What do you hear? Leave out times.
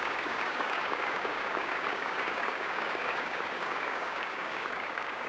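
Large audience applauding.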